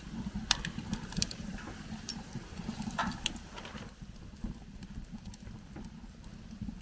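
Wood fire crackling in a small steel camp stove with its door open: irregular pops and snaps, the sharpest about half a second in, over a low steady rumble.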